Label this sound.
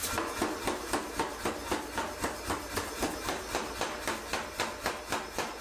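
power hammer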